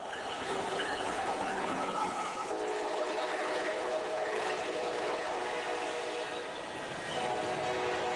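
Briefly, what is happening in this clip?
Norfolk Southern diesel freight locomotive's air horn blowing four long chord blasts.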